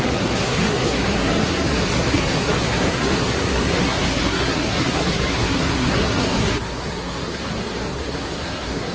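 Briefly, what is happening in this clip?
Water rushing through a narrow rock gorge and down a waterfall, a loud, steady noise of white water.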